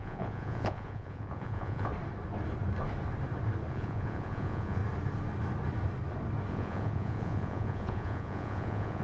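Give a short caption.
Kintetsu Nishi-Shigi Cable funicular car (Ko 7 type, No. 8) running downhill, heard from inside the car: a steady low rumble of wheels on the rails, with a few sharp clicks.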